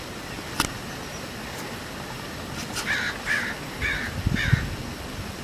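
A crow cawing four times in an even series, about half a second apart, after a single sharp click about half a second in.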